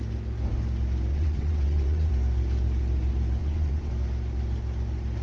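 Steady rain falling, with wind rumbling on the microphone.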